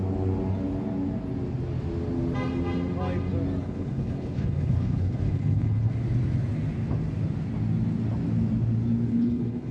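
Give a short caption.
Busy street ambience: road traffic running steadily under the chatter of passing pedestrians.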